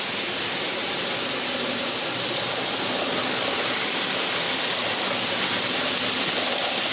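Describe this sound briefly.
N scale (1:160) model trains running on the layout: a steady rushing rattle of small wheels on the rails.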